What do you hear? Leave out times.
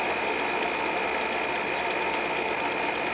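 8 mm film projector running: a steady mechanical whir with fast, even clatter and a constant high whine.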